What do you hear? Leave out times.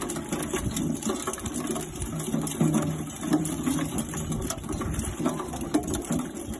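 A motor running aboard a small fishing boat, with a low hum whose pitch comes and goes in short stretches, and scattered clicks and rattles.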